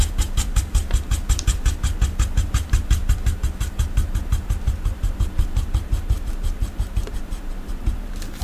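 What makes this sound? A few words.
marker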